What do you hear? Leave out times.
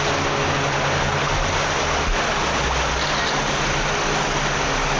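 Steady rushing noise of a swollen, flooding river current, with a faint low hum underneath.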